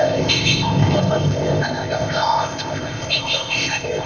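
Road traffic: a steady low engine rumble with short vehicle horn honks, one about half a second in and another near the end, among men's voices.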